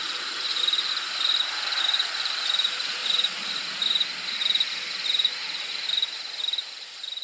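Night insects chirping: a cricket-like pulsed chirp repeating about twice a second over a steady high-pitched hiss.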